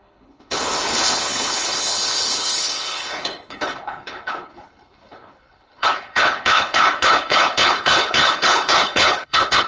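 A hiss lasting about three seconds, then a few light taps. Then a hammer strikes a red-hot spot on a steel armour visor in a rapid, even run of ringing blows, about three a second. After a brief break near the end, the blows speed up to about four a second.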